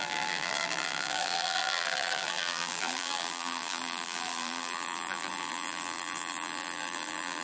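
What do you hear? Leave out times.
Doosan DX225LCA excavator's diesel engine running steadily under working load while it digs and loads sand into a dump truck.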